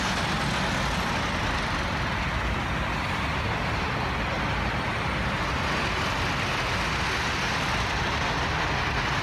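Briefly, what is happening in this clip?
Steady traffic noise of a jammed city street heard from high above, a continuous rumble of idling and slowly moving cars.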